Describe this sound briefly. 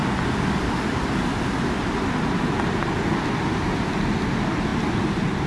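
Steady rushing noise of surf breaking across a bay, heard from a height.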